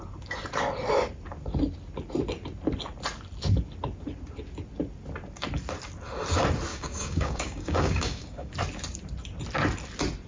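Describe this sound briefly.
Close-miked eating sounds: wet squishing of a hand kneading rice and gravy into a ball, and mouthfuls of rice being chewed, full of short irregular wet clicks.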